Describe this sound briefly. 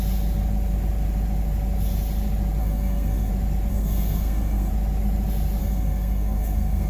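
Forklift running, heard from the driver's seat: a steady low hum with a few held tones and scattered clicks and rattles.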